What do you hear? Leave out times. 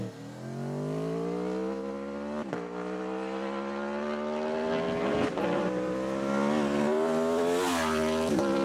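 Aprilia Tuono V4's 1077 cc 65-degree V4 engine under way.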